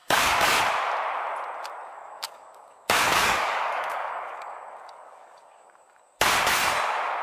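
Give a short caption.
Pistol shots during a shooting drill.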